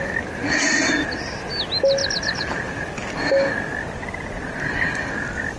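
Frogs croaking faintly: a few separate short calls a second or two apart over a steady thin background tone.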